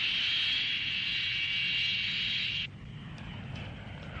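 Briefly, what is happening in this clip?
Jet airliner engines running with a steady high-pitched whine over a rushing noise.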